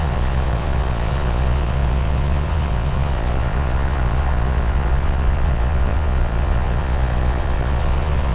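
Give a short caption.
John Deere 8520T tracked tractor's diesel engine running steadily, heard from inside the cab, with a deep even drone.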